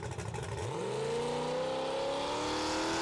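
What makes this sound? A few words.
truck engine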